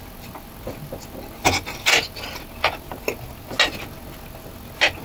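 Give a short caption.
Irregular sharp clicks and taps of small metal and plastic parts as a washing machine door's latch hook, spring and pin are worked into the plastic door handle with forceps.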